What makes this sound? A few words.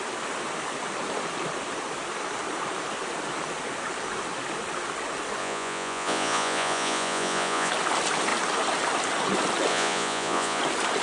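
stream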